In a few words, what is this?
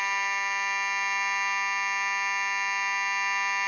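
fire alarm horn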